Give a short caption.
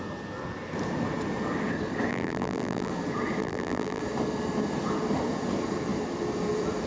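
Southern Class 377 Electrostar electric multiple unit running along the tracks.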